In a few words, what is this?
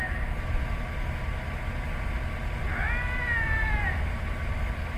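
lynx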